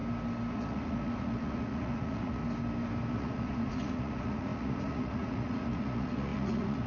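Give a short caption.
Steady mechanical hum, a low drone with a thin higher whine over it and a few faint clicks.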